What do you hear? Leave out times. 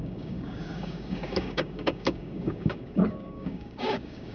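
2019 Ford F-250's 6.2-litre gas V8 running steadily as the truck pushes snow with a Boss DXT V-plow.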